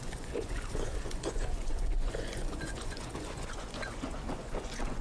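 Close-up eating sounds: chewing grilled lamb chop, with scattered small clicks of wooden chopsticks against a glass bowl.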